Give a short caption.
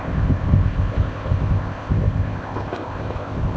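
A vehicle moving along a road, with wind buffeting the microphone: an irregular, gusty low rumble over steady road noise.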